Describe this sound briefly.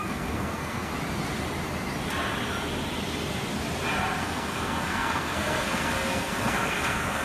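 Steady running noise of a robotic palletizing line: a NACHI robot arm and roller and chain pallet conveyors at work.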